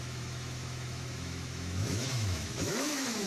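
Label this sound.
motorcycle engine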